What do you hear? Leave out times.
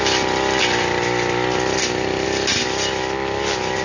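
Backpack brush cutter engine running at high speed, its pitch sagging and picking up again several times as the cutting head is swung through grass and weeds. Many sharp ticks mark the head striking stems and debris.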